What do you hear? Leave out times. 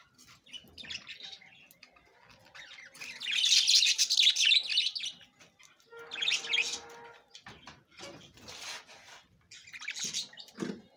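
Several budgerigars chirping and chattering in irregular bursts with short pauses between.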